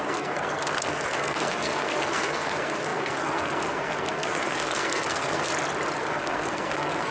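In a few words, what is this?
water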